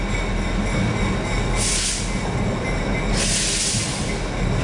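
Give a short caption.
EMD GP38-2 diesel locomotive running on street track close by.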